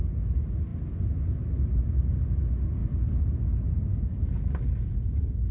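Car driving slowly over a worn, broken road surface, heard from inside the cabin: a steady low rumble of engine and tyres.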